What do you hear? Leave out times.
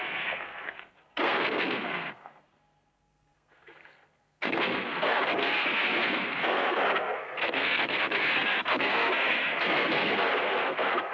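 Rifle and machine-gun fire in a battle scene, rapid and nearly continuous, breaking off briefly a few times.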